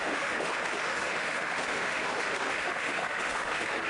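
Audience applauding: steady, dense clapping from a room full of people, tapering off shortly after the end.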